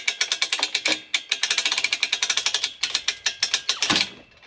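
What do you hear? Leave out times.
Hand-crank winch being wound, its ratchet pawl clicking rapidly as it drags a heavy log.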